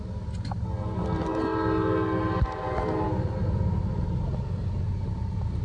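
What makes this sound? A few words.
train horn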